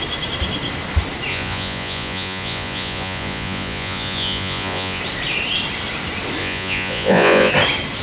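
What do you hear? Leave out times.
Natural ambience: insects keep up a steady high-pitched drone.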